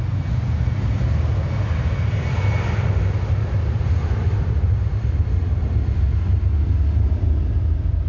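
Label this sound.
jet engine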